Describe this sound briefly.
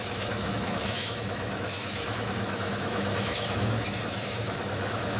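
Concrete mixer's engine running steadily, with irregular short scraping hisses over it.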